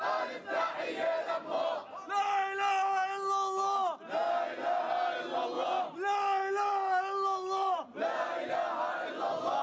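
A group of youths chanting in unison, with long drawn-out shouted calls of about a second and a half each, separated by shorter, more ragged shouting.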